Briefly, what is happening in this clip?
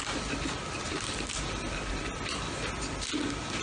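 A person chewing a mouthful of burger with the mouth closed: soft, irregular wet mouth clicks and smacks, with a sharper click now and then.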